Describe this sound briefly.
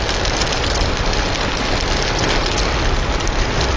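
Strong wind buffeting the microphone: a loud, gusty low rumble with a hiss over it.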